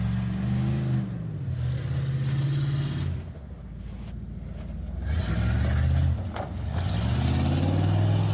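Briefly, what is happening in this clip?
Chevy K1500 pickup's engine revving up and down again and again as the truck spins its tires in the snow.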